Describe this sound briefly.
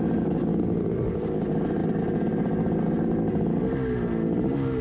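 A 1981 Suzuki RM465's big-bore single-cylinder two-stroke engine being ridden hard, its pitch rising and falling again and again as the throttle opens and shuts and the gears change.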